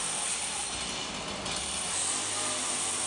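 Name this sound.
hammer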